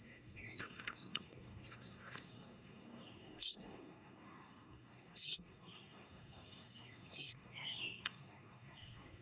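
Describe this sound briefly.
A young wild-caught jongkangan in moult calling.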